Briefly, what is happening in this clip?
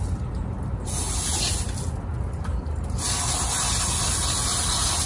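Water spraying onto a car's bodywork during a hand wash, a steady hiss in long bursts broken by several short pauses.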